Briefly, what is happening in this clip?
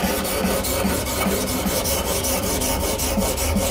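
Sharpening stone on the guide rod of a Ruixin Pro fixed-angle knife sharpener, rasping along a steel knife edge in quick, repeated back-and-forth strokes.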